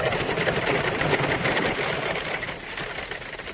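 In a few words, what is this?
gunshot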